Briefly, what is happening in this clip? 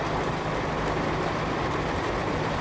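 Steady rushing noise of heavy rain and traffic on a wet road, with a low engine hum.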